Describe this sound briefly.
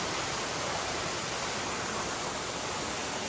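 Waterfall pouring into a narrow rock gorge: a steady, even rushing of falling water.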